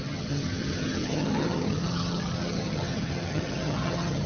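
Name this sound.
engine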